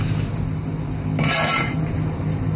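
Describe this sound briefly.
Chef's knife cutting pineapple on a cutting board.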